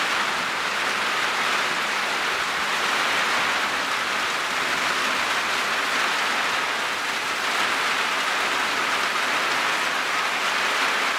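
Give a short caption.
Heavy summer downpour: a loud, steady hiss of rain pouring down, unbroken throughout.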